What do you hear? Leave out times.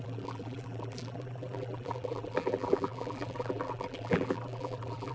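Chicken pieces in tomato broth boiling in a metal pot.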